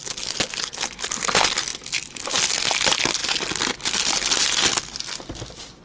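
Crinkling and crackling of thin plastic cellophane wrap as it is handled and pulled off a box of card toploaders, in irregular bursts that die down near the end.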